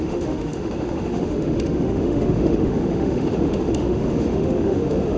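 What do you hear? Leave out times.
Underwater ambience heard through a camera housing: a steady low rush of water with faint scattered clicks.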